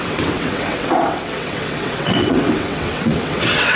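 Food sizzling in a frying pan on the stove, a steady hiss, with a few light knocks of kitchenware and a louder burst of hiss near the end.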